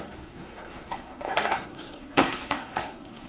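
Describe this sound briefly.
Hands handling a small cardboard box and its contents.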